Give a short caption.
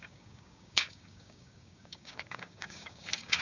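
A stack of paper sheets being handled and flipped, rustling and crinkling in scattered short bursts.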